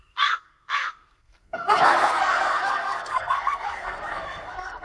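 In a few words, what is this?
crow, laughter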